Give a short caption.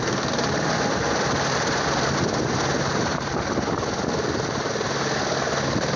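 Police helicopter hovering low and descending to land.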